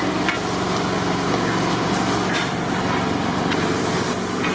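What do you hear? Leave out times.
Cooking in a large aluminium pot on a commercial gas burner: a steady burner roar under the hiss of food sizzling in oil, with a long metal paddle scraping the pot now and then.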